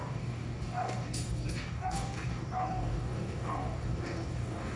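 Dog barking at a distance: short barks repeated every second or so, over a steady low hum.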